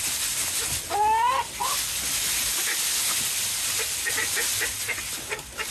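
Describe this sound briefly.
Poultry in a pen of ducks and a chicken calling.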